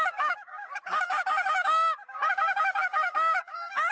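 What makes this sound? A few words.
goose flock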